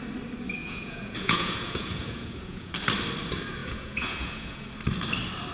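Badminton doubles rally: rackets strike the shuttlecock in sharp cracks about once a second, with short high squeaks of court shoes on the wooden floor between the hits.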